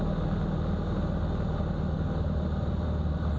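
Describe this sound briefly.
Single-engine propeller of a Mustang II light aircraft heard from inside the cockpit in flight: a loud, steady engine and prop drone.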